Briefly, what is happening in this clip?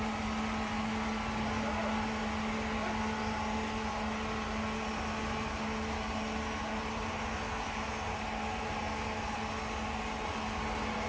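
Powered wood saw running with a steady machine noise.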